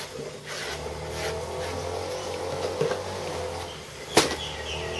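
A steady low hum, with a single sharp knock of metal on the workbench about four seconds in and a lighter click just after.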